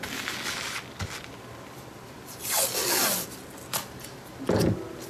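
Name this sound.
tape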